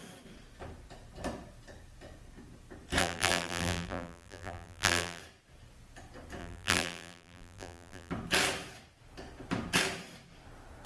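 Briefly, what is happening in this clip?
Bolts being taken out of a 42RLE transmission valve body one after another.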